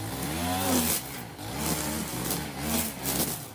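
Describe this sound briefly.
Stihl FS 90 R string trimmer running under throttle while cutting grass and weeds, its engine note rising and falling as the throttle is worked and easing off briefly a few times.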